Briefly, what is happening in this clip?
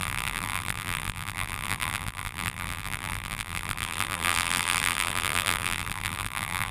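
Freefall wind rushing over the camera's microphone in a steady, loud roar, swelling a little in strength now and then.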